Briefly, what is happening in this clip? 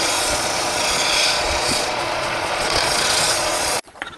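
Wood lathe turning a wooden charpai leg, a hand-held chisel cutting the spinning wood: a steady scraping cutting noise that swells a few times.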